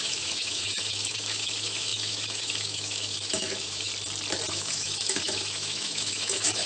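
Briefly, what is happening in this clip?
Pork liver cubes frying in hot oil in a stainless steel pan, a steady sizzle.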